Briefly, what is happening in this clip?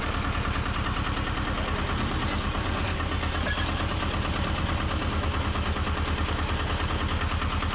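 Tomo Vinković TV-731 tractor's diesel engine running steadily with a fast chugging beat.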